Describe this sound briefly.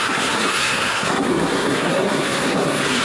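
Tractor and combined round baler-wrapper running as they move across a field, a steady mechanical rush with a low rattling clatter.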